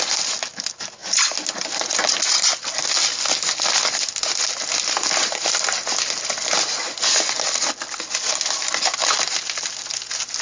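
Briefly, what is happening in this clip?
Packing wrap crinkling and tearing as a parcel is unwrapped by hand, with steady rustling and a few louder sharp snaps.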